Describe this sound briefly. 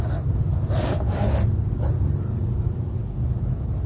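Scattered light scrapes and small clicks of hand work, over a steady low rumble.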